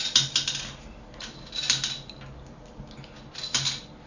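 Plastic Connect Four checkers clicking: a disc dropped into the upright grid and loose pieces handled, in three short clusters of light clicks about a second and a half apart.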